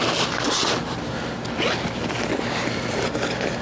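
Zipper on a nylon camera bag pulled in two short strokes in the first second, followed by quieter rustling of the bag's fabric as it is handled.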